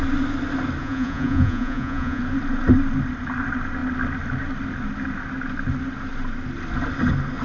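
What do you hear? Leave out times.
Pogo 30 yacht under way at sea: a steady low drone under a fluctuating hiss of water, with a few sharp knocks.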